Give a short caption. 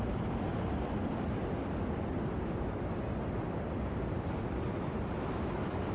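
Steady running of engines, the boat's outboard motors and the idling tractors, blended with a constant hiss of wind and water, without distinct events.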